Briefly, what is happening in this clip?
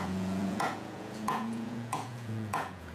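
Large curved cleaver chopping a snapper fillet into chunks against a wooden chopping block.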